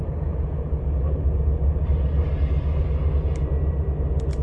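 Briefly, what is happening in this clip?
Diesel locomotives of a freight train working upgrade.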